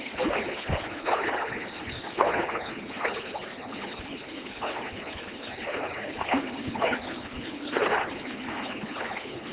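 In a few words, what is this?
water splashing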